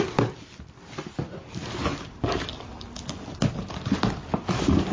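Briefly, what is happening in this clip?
A cardboard mailing box being cut open along its taped seams with a small knife, the flaps handled and pushed about: scattered sharp knocks and short scraping, cutting sounds.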